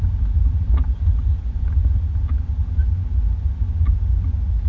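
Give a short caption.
Isuzu Trooper 4x4 driving slowly over a bumpy dirt two-track: a steady low rumble of engine and tyres, with a few light knocks and rattles as it goes over bumps.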